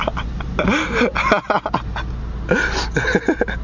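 Short wordless voice sounds and exclamations from men reacting to a prank, over a car engine idling steadily.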